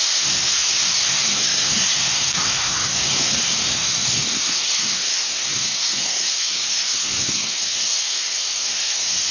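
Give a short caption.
Steady high-pitched hiss.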